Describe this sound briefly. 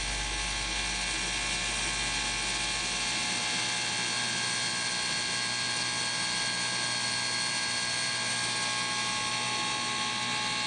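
A 1913 ALCO 0-4-0 steam locomotive standing under steam, giving a steady loud hiss with a constant whine of several tones.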